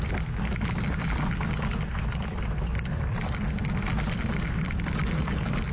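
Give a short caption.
Ibis Ripmo v2 mountain bike on Maxxis Assegai tyres riding fast down a dirt trail: steady wind rush on the microphone over tyre roar, with constant small rattles from the bike on rough ground.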